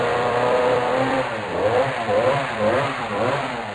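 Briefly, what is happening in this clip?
An engine revving up and down repeatedly, its pitch rising and falling in long sweeps.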